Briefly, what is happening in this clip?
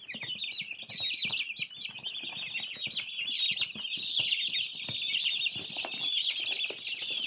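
A brood of newly hatched chicks peeping all at once: dense, continuous, high-pitched chirping with no break, over faint scuffing clicks.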